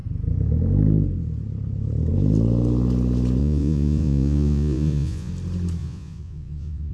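SUV engine revving under load as it drags a fallen tree limb on a tow strap: a short rev about half a second in, then a longer pull that rises, holds and falls away about four and a half seconds in, settling to a low idle.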